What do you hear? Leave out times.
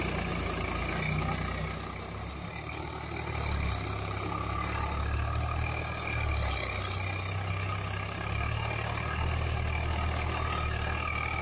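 Swaraj 744 FE tractor's three-cylinder diesel engine running steadily under load as it works a rotary tiller through dry soil, its loudness easing briefly a few times.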